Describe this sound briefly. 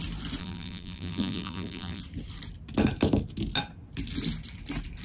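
Bag of glass craft gems crinkling and rustling as the stones are pulled out, with scattered light clicks.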